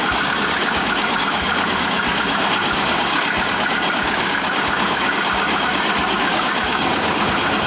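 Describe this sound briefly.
Engine of a small narrow-gauge park-railway diesel locomotive running as it pulls the train, with a slow, uneven low chugging.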